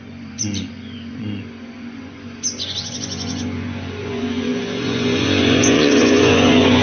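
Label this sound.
tit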